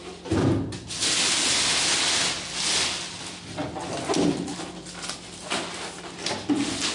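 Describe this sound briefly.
Unpacking handling noise of an air conditioner indoor unit: a polystyrene foam end cap squeaking and being set down.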